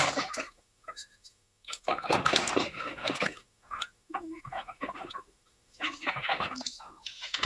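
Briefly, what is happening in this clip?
A hand mixing flour into cold salted water in a bowl to make arepa dough, heard through a video call as faint, irregular wet swishes that come and go.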